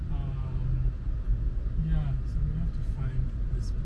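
Steady low rumble of a Toyota's engine and tyres heard from inside the cabin while driving, with a voice speaking a few short, indistinct phrases over it.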